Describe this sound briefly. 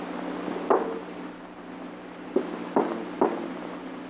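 Sharp knocks.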